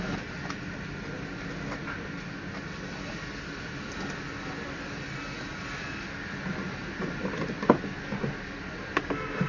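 A steady background hum, then in the second half a few sharp clicks and knocks of a car's plastic air filter housing being handled, one knock much louder than the rest.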